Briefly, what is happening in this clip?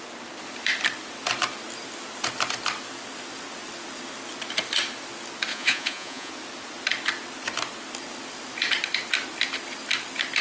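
Computer keyboard keys pressed one at a time and in short runs, sharp separate clicks.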